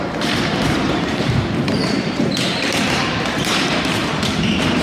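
Ball hockey game in play: several sharp knocks and thuds, with the loudest near the middle, over a steady background din.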